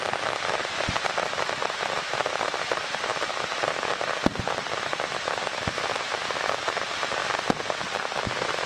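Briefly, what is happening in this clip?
Fireworks: a dense, steady crackling hiss from a Niagara waterfall display of falling sparks.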